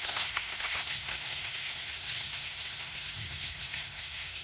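Finely chopped onion frying in hot cooking oil in a frying pan, a steady sizzle that eases a little over the seconds, just after the onion went into the oil.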